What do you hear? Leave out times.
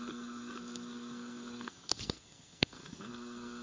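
A steady mechanical hum at one fixed pitch with several overtones, like a small motor.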